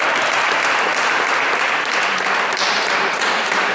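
Spectators applauding: many hands clapping at once in a dense, steady run of claps.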